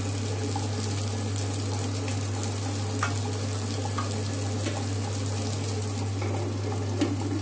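Tabletop wet grinder running: its stone rollers turn in the steel drum, grinding soaked rice, urad dal and flattened rice into dosa batter, with a steady, even hum.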